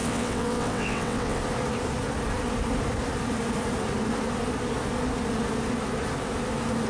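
Honey bees buzzing as they fly in and out of a hive entrance: a steady hum of many busy bees.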